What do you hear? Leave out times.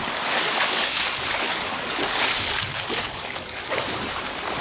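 Wind buffeting the microphone over the wash of the sea around a small fishing boat.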